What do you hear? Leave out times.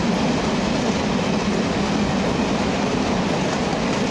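A train of four-axle Uacs cement silo wagons rolling past close by, their wheels running over the track in a steady, loud rumble.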